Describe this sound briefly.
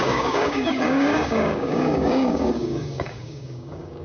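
Supercharged V8 of a 2003 Mustang SVT Cobra revving hard through burnouts, pitch rising and falling. The sound breaks off and restarts several times as separate clips are cut together.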